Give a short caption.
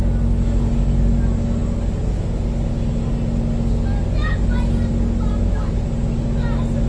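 A steady low hum throughout, with a few faint rustles of book pages being leafed through while a passage is searched for.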